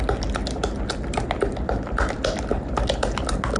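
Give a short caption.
Black spoon stirring eggs into a batter in a glass mixing bowl.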